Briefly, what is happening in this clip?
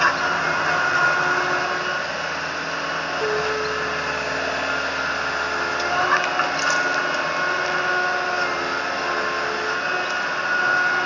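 TCM 706 skid steer loader engine running steadily as the machine drives along a narrow side path, its note shifting slightly now and then.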